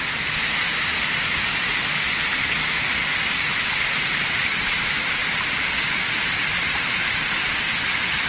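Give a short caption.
Tiered waterfall spilling over rock ledges into a stream: a steady, unbroken rush of falling water.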